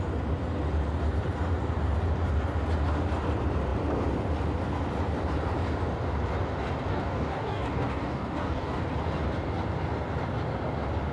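A Merseyrail Class 777 electric train, unpowered and hauled, rolling past close by: a steady low rumble of wheels on the rails.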